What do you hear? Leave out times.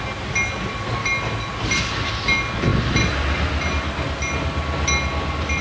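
Approaching Norfolk Southern EMD GP38-2 diesel locomotive.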